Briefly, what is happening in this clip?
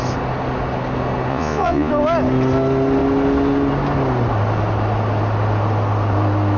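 Supercharged 2.0-litre Honda four-cylinder of an Ariel Atom 3.5 accelerating hard through the gears.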